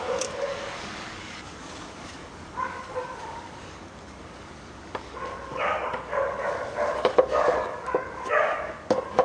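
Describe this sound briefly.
Plastic timing-belt cover being fitted over the engine, with light clicks and knocks of plastic and tools throughout.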